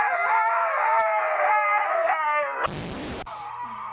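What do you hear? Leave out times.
Siberian husky howling in long, wavering calls that glide up and down in pitch.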